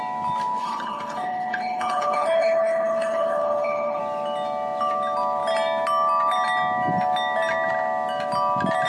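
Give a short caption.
Wind chimes ringing: many overlapping, long-sustained tones struck at irregular moments, with no steady beat.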